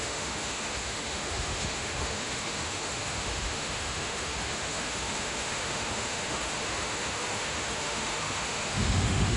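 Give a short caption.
Heavy thunderstorm rain pouring down steadily, with water running off the porch roof.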